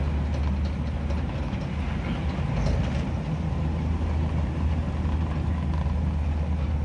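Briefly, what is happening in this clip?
Car engine and road noise heard from inside the cabin while driving: a steady low drone.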